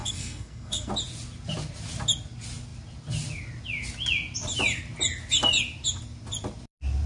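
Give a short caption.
Female green-winged saltator (trinca-ferro) calling: short falling notes given in quick runs of three to six, again and again. Sharp clicks and two louder thuds come from the bird moving about its cage.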